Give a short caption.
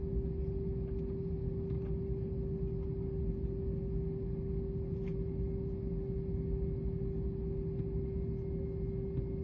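Cabin noise of an Airbus A321 taxiing: a steady low rumble with an unbroken droning tone, the engines at taxi power.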